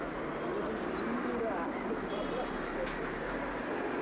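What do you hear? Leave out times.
Busy outdoor city ambience: a hubbub of distant voices mixed with birds calling.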